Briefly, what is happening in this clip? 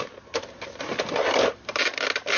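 Clear plastic figure packaging handled by hand as the box is opened: the blister tray crinkling, crackling and clicking in repeated bursts with short pauses between.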